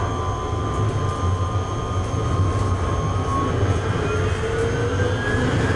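Electric tram running along street tracks, heard from inside the driver's cab: a steady low rumble with thin electric whines over it. From about halfway through, the whines rise in pitch as the tram picks up speed.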